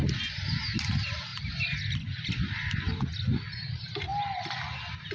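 Small birds chirping in the background, with scattered light clicks and one sharper click about a second in.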